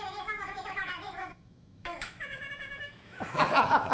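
Sped-up, very high-pitched voice chattering quickly from a phone playing a Snapchat clip of rapid-fire news, with a short pause about halfway. Near the end a burst of loud laughter.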